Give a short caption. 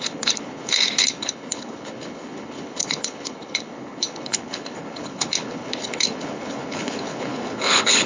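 Small metal clicks and taps as the metal edge plane is handled and its blade-locking set screw is adjusted.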